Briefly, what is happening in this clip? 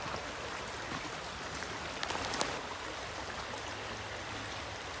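Shallow rocky stream running over stones, a steady soft babble.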